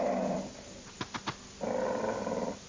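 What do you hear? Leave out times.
Grey wolf panting rapidly.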